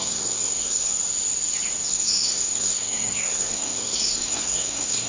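Steady high-pitched drone of forest insects, with a short falling chirp repeating every second or two.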